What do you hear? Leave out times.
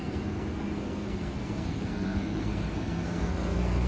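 Kotoden 1100-series two-car electric train pulling away and running off down the line.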